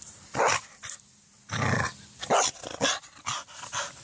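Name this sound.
dog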